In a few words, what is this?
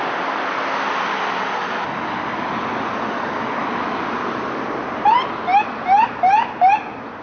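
siren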